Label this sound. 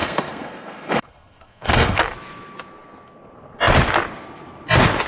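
shotgun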